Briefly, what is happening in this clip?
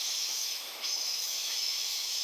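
Freight train of container flatcars rolling past: the steel wheels running on the rails make a steady, dense, high hiss.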